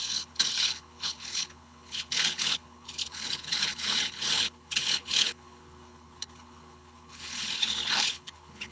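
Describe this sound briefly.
Harbor Freight 10" x 18" bench-top wood lathe running with a steady hum while an Easy Wood Tools carbide tool with a round cutter takes light scraping passes on the underside of a small spinning bowl. The cutting comes in repeated bursts of wood-scraping noise.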